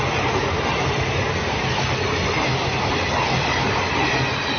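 Passenger train coaches rushing past at speed, a loud, steady noise of wheels running on the rails, which begins to fade near the end as the last coaches go by.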